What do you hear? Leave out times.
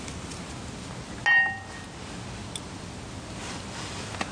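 Metal brake parts clicking as the Brembo brake caliper assembly is worked off the disc rotor.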